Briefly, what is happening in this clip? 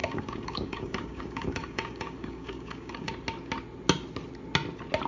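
A metal spoon stirring a thick creamy sauce in a glass bowl.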